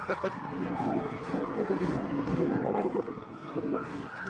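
An emergency vehicle's siren wailing, its pitch sliding slowly down, then climbing back up near the end.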